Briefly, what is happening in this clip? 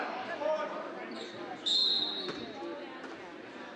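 Basketball dribbling and bouncing on a hardwood gym floor, with shouting and voices of players and spectators echoing through the gym. Short high sneaker squeaks come a few times.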